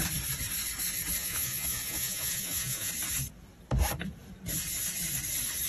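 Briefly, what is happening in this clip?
Soft, steady rubbing of an ink blending brush worked over card to blend distress ink.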